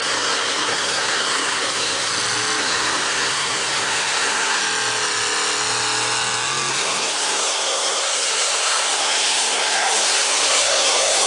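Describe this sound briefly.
Modified 4x4 pulling truck's engine running loud at high revs under load.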